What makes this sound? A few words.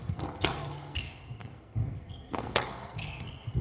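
squash ball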